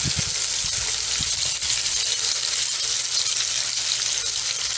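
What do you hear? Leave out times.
Salmon steaks and scampi sizzling in an aluminium foil tray on a small grill.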